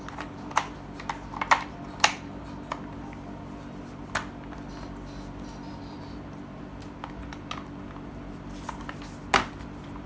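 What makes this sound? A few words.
plastic connector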